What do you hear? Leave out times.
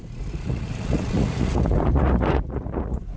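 Trials motorcycle engines running and blipped in short, irregular bursts, with low wind rumble on the microphone and voices in the background.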